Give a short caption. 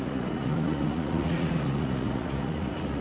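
Kagoshima City streetcar standing at the platform with its equipment running: a steady low hum with a few held tones.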